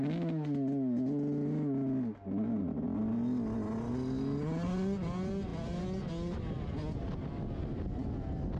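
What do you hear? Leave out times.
Yamaha YZ125 two-stroke dirt bike engine revving up and down over and over as it is ridden, its pitch repeatedly falling and jumping back up.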